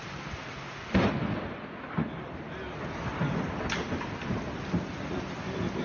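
Heavy rainstorm with wind heard inside a storm-wrecked hangar, a steady noise, with one loud bang about a second in and a few sharper knocks later.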